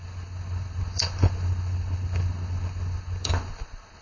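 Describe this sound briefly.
Computer mouse clicks.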